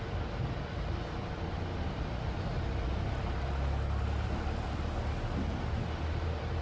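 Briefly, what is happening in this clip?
WDG3A diesel-electric locomotive running light, its ALCo 251 V16 diesel engine giving a deep, steady drone with a faint hum.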